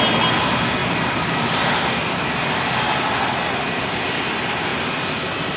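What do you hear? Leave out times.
Airbus A320-214 jet airliner landing on a wet runway.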